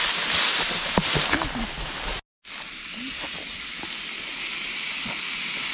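Rustling through long grass, then after a sudden cut about two seconds in, bacon sizzling in a steady hiss on a hot griddle plate over a portable gas stove.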